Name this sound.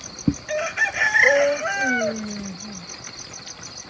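rooster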